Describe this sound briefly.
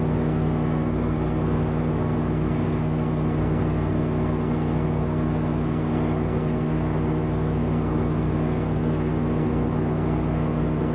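Frick circular sawmill running at a steady, even speed, its big blade spinning free between cuts.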